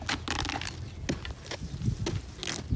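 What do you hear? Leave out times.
Hoe and machete chopping into the soft, rotten fibrous pulp of a sugar palm trunk: about five irregular sharp chops, with crunching and tearing of the fibre between them.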